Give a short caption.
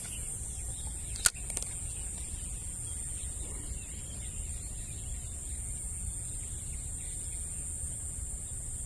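Steady high-pitched chorus of insects such as crickets, unbroken throughout.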